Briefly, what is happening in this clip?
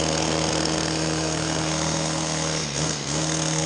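Petrol hedge trimmer running at steady high revs while trimming a beech hedge.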